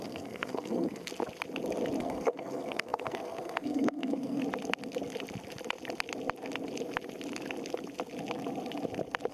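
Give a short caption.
Underwater sound picked up by a camera held below the surface: a muffled, steady watery rush with frequent sharp clicks throughout.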